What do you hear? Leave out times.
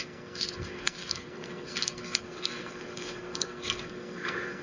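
Irregular small clicks and snips of electrical wire being trimmed and handled, with a faint steady hum underneath.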